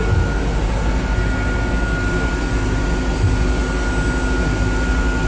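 Steady hum of ventilation and machinery, with a faint constant high whine over it. A few soft knocks come near the start and again a little before the end.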